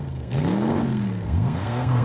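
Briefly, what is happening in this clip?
Car engine revved in quick blips.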